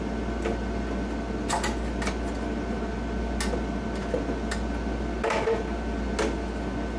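Scattered light metal clicks and clinks as a metal plate and its nuts are fitted back by hand onto a slot machine's coin hopper, the loudest a quick pair of clicks about five seconds in. A steady low hum runs underneath.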